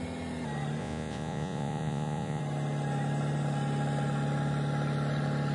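JCB backhoe loader's diesel engine running steadily while the backhoe arm works, its note dropping slightly about a second in.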